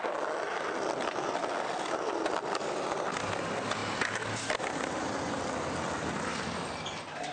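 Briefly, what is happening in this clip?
Skateboard wheels rolling over street asphalt in a steady, loud rolling noise, with a few sharp clacks of the board.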